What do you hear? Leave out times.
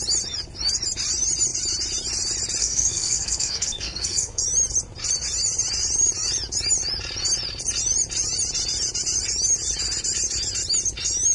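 Bird-trapping lure call played from a speaker: a dense, unbroken chatter of high-pitched chirps and trills, used to draw sunbirds down to glue sticks.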